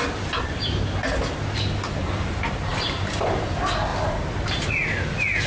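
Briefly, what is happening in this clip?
Scattered light metal clicks and knocks as a steel motorcycle frame is handled and set down over the engine.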